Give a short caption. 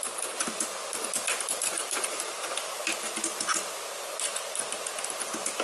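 Typing on a Logitech K380 Bluetooth keyboard's round, low-profile keys.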